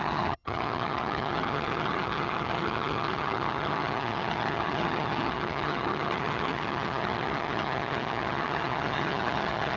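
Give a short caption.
Scania 4-series V8 truck running at low speed as it backs and turns its trailer, heard as a steady noisy rumble and rush with no speech.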